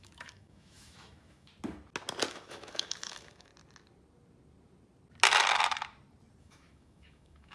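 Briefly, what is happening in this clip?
Dry cat kibble rattling as it is scooped from a plastic storage box.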